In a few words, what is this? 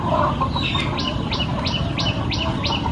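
bird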